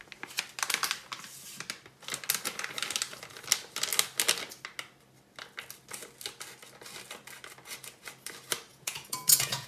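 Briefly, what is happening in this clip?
Crinkly flour packet rustling and crackling in irregular bursts as it is opened and handled, its flour emptied into a nonstick pot.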